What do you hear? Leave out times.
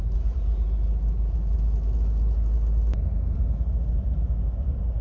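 Coach bus cabin while driving on the highway.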